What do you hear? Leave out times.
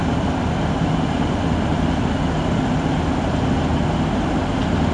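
Steady low drone of an idling diesel train engine, a few low pitches held unchanged in level throughout.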